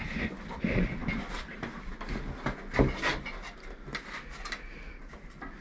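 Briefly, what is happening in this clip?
Irregular knocks and scuffs of footsteps on wooden scaffold planks as a heavy aerated concrete (Ytong) block is lifted and carried.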